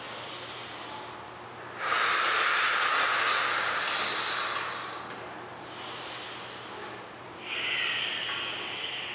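A woman breathing audibly while holding an inversion. A long, loud exhale starts suddenly about one and a half seconds in and fades over about three seconds. Softer breaths come before it, and another breath comes near the end.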